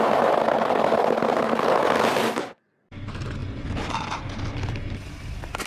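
A car tyre rolling over a pile of round cereal puffs, crushing them in a loud, dense crackle that stops suddenly about two and a half seconds in. After a short silence comes quieter crinkling and rattling of dry cat food kibble from a plastic bag.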